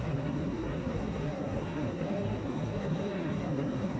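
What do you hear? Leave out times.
Northern class 170 Turbostar diesel multiple unit pulling away.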